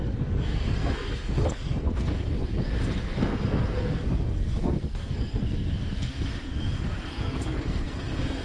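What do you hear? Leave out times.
Mountain bike descending a dirt trail: steady rumble of wind on the microphone and knobby tyres rolling over dirt and gravel, with frequent short rattles and clicks from the bike over bumps.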